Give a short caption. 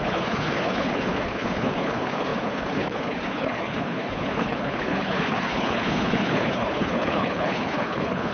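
Heavy ocean surf breaking over a rocky shoreline, a steady wash of churning water without pause.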